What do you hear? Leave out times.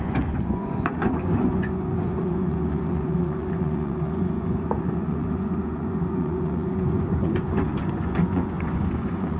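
Tata Hitachi tracked excavator working: its diesel engine runs steadily with a constant whining tone, while the bucket scrapes and knocks against rock and soil, with a few sharp knocks scattered through.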